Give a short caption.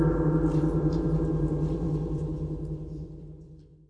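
A deep gong from the ballet score ringing out after a single stroke, its shimmering tones slowly fading.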